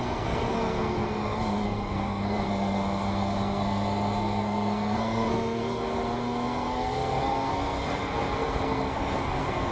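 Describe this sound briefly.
Campagna T-Rex three-wheeler's motorcycle-derived six-cylinder engine pulling steadily on the road, heard from the cockpit.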